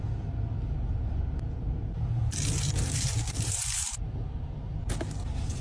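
Crunchy crumb topping poured from a paper carton into a paper cup, a rustling pour lasting about a second and a half, with a shorter rustle near the end, over a steady low hum.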